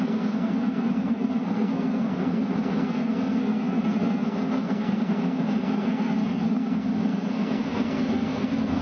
Fortezza/Franzenfeste, waiting train
Night train Munich-Rome waiting to get back to ride down the southside of the Alps.
Franzensfeste Province of Bolzano-Bozen, Italy, 2 April 2011